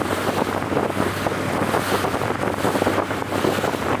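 Steady wind buffeting the microphone over choppy open water, with a faint low steady hum underneath.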